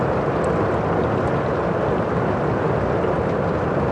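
Steady city street din: a continuous low rumble and hiss with no distinct events standing out.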